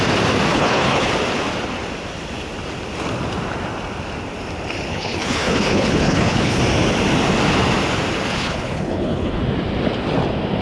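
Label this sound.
ocean waves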